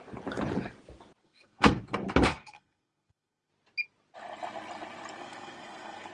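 Front-loading washing machine being loaded: laundry pushed into the drum, then the door shut with two loud thunks, followed by a single short beep as the Start button is pressed. About a second later a steady, even sound starts up and runs on.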